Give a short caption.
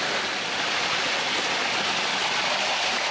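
Water running steadily over and beneath the ice of a partly frozen creek waterfall.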